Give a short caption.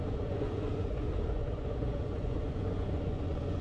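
Suzuki V-Strom 650 XT's 645 cc V-twin engine running at a steady riding speed.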